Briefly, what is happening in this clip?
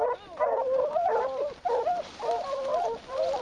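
A pack of beagles baying together in overlapping, wavering voices as they run a rabbit's scent.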